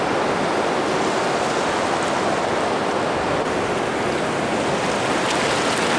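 Steady rush of ocean surf, an even wash of waves.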